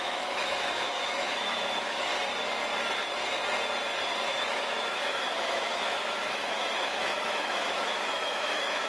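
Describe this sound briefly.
Electric rotary polisher switched on and running steadily with a high motor whine, its sponge buff pad cutting compound into a car's paintwork.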